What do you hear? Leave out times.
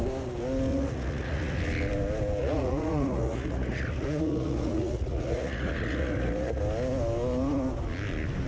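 A motocross bike's engine at racing pace, heard from the rider's helmet camera, its revs climbing and dropping over and over as the rider accelerates, shifts and backs off, over a steady low rush of wind noise.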